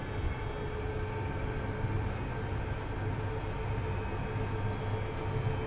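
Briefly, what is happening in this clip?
Electric tram running along its track, heard from inside at the front: a steady low rumble of wheels and running gear, with the electric traction motors' faint whine gliding slowly up and down in pitch as the speed changes.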